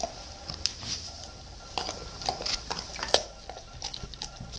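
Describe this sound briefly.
German shepherd mouthing and chewing a dog treat on the floor, making irregular clicks and smacks with its mouth.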